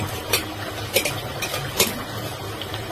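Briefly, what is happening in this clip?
A metal spoon clinking and tapping against steel dishes while sauce is scooped and spread onto a burger bun, about eight irregular clicks.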